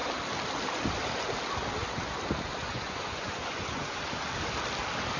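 Shallow rocky creek running over stones and small rapids: a steady rush of water.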